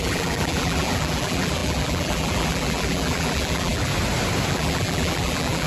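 Steady background noise, an even hiss with no distinct events.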